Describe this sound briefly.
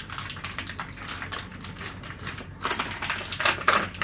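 Plastic meat packaging crinkling and crackling in irregular handling noises as a raw roast is pulled out of its wrapper by hand.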